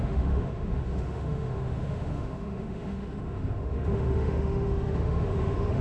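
Small boat's outboard motor running steadily, a constant drone with a low rumble that dips slightly in loudness partway through.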